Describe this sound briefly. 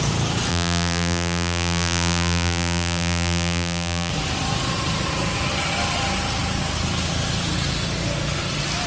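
Steady low rumble of a motor vehicle engine running.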